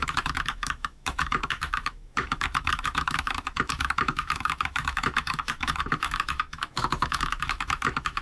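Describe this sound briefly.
Fast typing on a MonstarGear NINJA87 mechanical keyboard with a steel plate and lubed Gateron Yellow (black top) linear switches. The keystroke clacks come in a dense stream, broken by a few short pauses.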